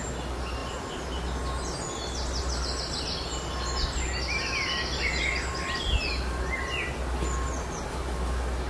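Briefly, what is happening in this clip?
Woodland ambience with several birds singing in quick chirps and trills, over a steady low rumble.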